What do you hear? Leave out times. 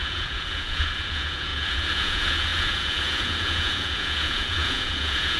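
Mountain bike running fast down a rocky gravel trail: a steady rush of tyre and wind noise on the microphone, with constant low thumps as the bike and camera are jolted over rocks.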